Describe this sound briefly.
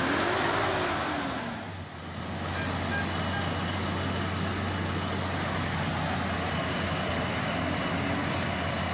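Toyota Innova engine started with the key and running, revved up and back down several times.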